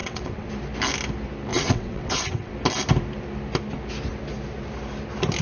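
Hand ratchet clicking in short bursts of strokes, about five spaced strokes and then a quick cluster near the end, as a shoulder bolt on the driveshaft carrier is tightened.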